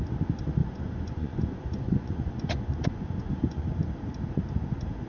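Low rumble of a car, with a light regular ticking about three times a second and two sharper clicks in the middle.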